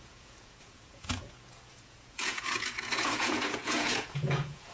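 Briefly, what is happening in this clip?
A few light clicks.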